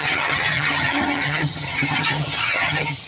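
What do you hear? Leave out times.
Long-handled ladle stirring sliced onions and spice paste frying in oil in a huge aluminium pot. The scraping and sizzling come in waves with the strokes of the ladle, with a few sharp knocks.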